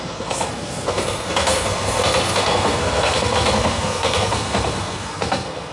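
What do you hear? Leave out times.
JR Shikoku 2700 series diesel train passing close by, its engines running and its wheels clacking rapidly over the rail joints.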